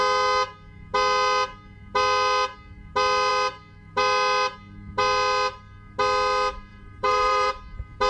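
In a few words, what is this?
car horn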